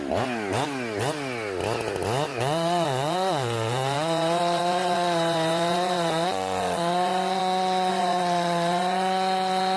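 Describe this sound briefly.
Two-stroke chainsaw running at full throttle while noodling a log along the grain. Its pitch drops each time the chain digs in and rises again as the saw comes free, and it holds steady through the longer cuts. This is a test run of the carburetor just after a slight low-jet adjustment.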